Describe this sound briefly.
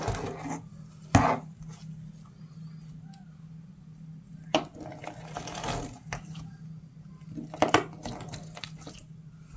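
Thick black glitter slime being cut with a pizza cutter.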